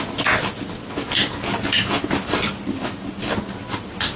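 Chewing and lip-smacking while eating chicken biryani by hand: soft, irregular wet clicks, a few a second.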